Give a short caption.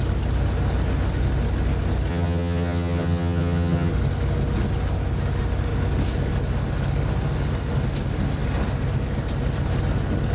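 Electro-Motive diesel-electric locomotive running under way, heard as a loud, steady engine drone in the cab.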